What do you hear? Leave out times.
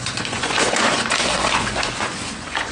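Paper-and-plastic style crinkling and rustling of an envelope of parts handled by hand, with small clicks and taps, as a new valve stem oil seal is taken out.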